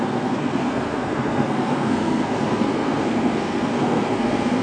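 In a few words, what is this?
car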